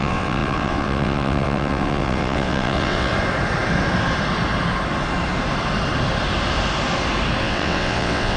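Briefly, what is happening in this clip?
Jet airliner engines at takeoff power as a twin-engine jet lifts off and climbs away, a steady rushing noise with faint steady whine tones.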